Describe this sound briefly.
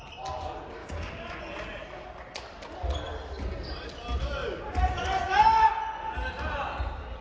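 Volleyball rally in a large gym: a string of ball hits and bounces on the wooden floor, ringing in the hall, with players calling and shouting to each other several times.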